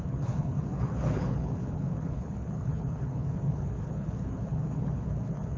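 Steady low engine drone on a ferry's car deck, with a brief hiss about a second in.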